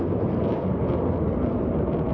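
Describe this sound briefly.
Solid-fuel sounding rocket motor at lift-off: a low rumble that swells.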